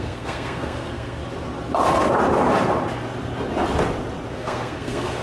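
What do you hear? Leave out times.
A bowling ball thudding onto the lane just after release.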